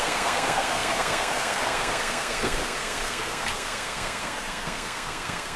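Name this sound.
stream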